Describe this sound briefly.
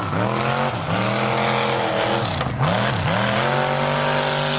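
Mud-bog truck engine at high revs.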